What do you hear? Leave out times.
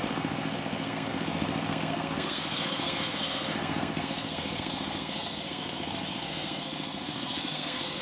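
Large circular saw bench (serkel) ripping African wood (Maesopsis) into planks.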